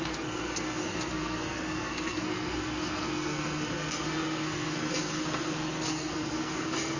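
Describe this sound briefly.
Diesel engine of a JCB 3DX backhoe loader running hard at high revs while digging.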